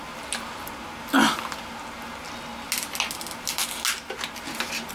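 King crab leg shells being snapped and pulled apart by hand, with several sharp cracks and clicks a few seconds in. One short, louder noise comes about one and a half seconds in.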